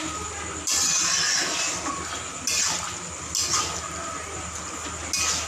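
Metal spatula scraping and clinking against a steel wok as chilli chicken in sauce is stirred, just after cornflour slurry has gone in to thicken it. There are four sharp stirring strokes, spaced unevenly, over the steady hiss of the simmering sauce.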